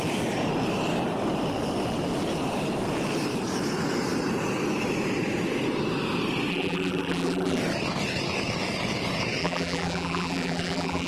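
Long-wand propane torch burning with a loud, steady flame noise as it is played over a wet metal roof seam to dry the metal before sealing.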